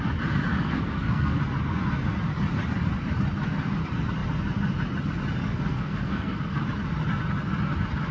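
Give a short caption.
Wheels of a long freight train's cars rolling on the rail at speed.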